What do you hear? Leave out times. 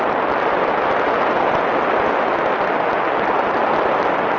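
Steady, loud rush of airflow and propeller noise heard from a camera on board a small fixed-wing UAV in flight, holding level and pitch without change.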